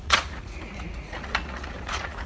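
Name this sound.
footsteps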